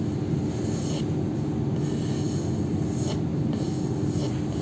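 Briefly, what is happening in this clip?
Graphite pencil sketching on a white-primed wooden icon board.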